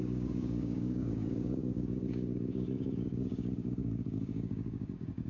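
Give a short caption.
Benelli TNT 600i's inline-four engine running steadily, heard through its twin underseat exhausts.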